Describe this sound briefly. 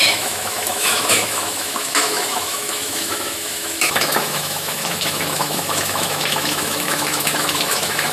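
Colocasia curry bubbling steadily at a boil in a metal wok, with a few sharp metal clinks against the pan.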